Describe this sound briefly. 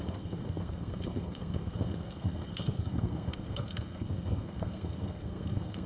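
Wood logs burning in an open fireplace, crackling: a steady low rumble of the fire under scattered sharp pops and snaps.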